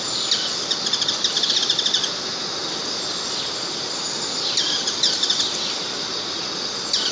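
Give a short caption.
Female bull-headed shrike giving its autumn high call (takanaki), sharp rapid notes in several bursts, the shrike's call for staking out a winter territory.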